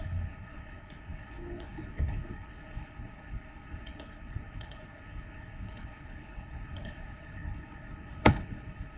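Scattered clicks of a computer mouse and keyboard, several in quick pairs, with one much louder sharp click near the end.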